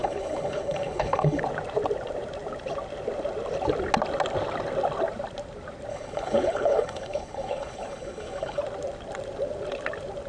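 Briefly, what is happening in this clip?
Muffled underwater bubbling and gurgling from scuba divers' exhaled air, heard through a waterproof camera housing.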